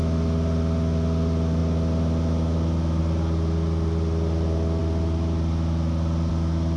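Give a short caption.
Light aircraft's piston engine and propeller droning steadily, heard inside the cabin.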